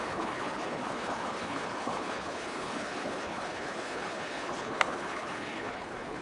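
Steady rush of river water running over rocky shallows, with a single sharp click about five seconds in.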